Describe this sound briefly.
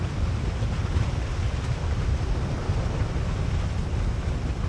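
Basalt lava river flowing fast, a steady rushing, surf-like noise with a low rumble and a few faint crackles, mixed with wind buffeting the microphone.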